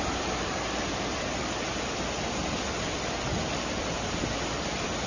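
Hailstorm: a steady, dense hiss of hail and rain coming down on the street and rooftops, starting abruptly and cutting off suddenly near the end.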